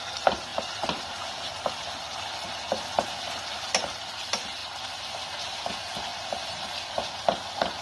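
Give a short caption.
Ground beef sizzling as it fries in a saucepan, stirred with a wooden spatula: a steady sizzle with frequent short, sharp clicks.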